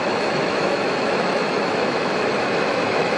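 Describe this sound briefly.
Steady, unchanging diesel-truck engine sound from radio-controlled model trucks running at low speed, close to an idle.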